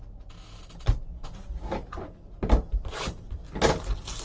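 Hands handling trading cards and card boxes on a tabletop: a short sliding scrape, then several knocks and rustles as things are set down and picked up.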